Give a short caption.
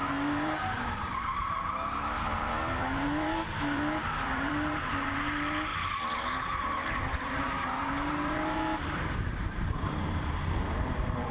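BMW M52B28 2.8-litre straight-six of a compact drift car, revving up and falling back again and again as the car slides, over tyres squealing and scrubbing on the tarmac.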